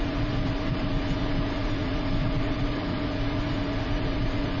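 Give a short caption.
A steady hum over a hiss, unchanging in level and pitch throughout.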